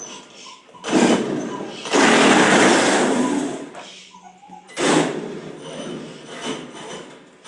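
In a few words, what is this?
RC car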